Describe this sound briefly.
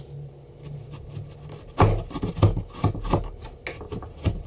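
Bench chisel paring end grain and walls inside the mortise of a quartersawn beech plane body: irregular short slicing and scraping cuts, each with a crisp crackle as shavings come off.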